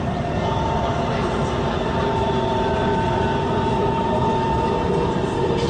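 Inside a Kawasaki C151 metro train running along the track: a steady rumble of wheels on rail, with a steady whine over it.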